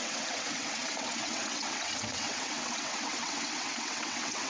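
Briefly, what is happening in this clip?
Water pouring steadily from a wooden spout into a plastic jar and splashing onto the wet ground, a continuous rushing splash.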